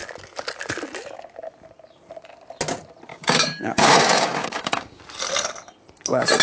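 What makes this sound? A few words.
cocktail shaker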